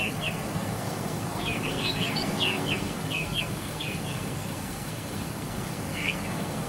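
A bird chirping in short high calls: three quick chirps at the start, a rapid run of chirps about one and a half seconds in, and a single chirp near the end, over a steady low hum.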